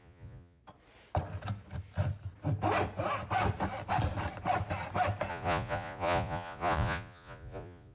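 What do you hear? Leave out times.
Fine-toothed razor saw cutting through a small square strip of wood in a cutting jig's slot.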